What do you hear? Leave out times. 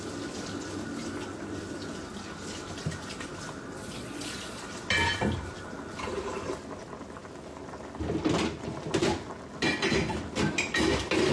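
Kitchenware clattering.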